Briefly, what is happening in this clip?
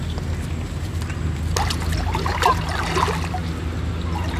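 Pond water splashing and trickling as an aluminium pot is dipped and rinsed at the water's edge.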